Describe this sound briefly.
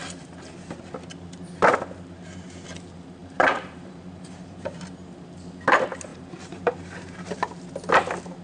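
Kindling being chopped.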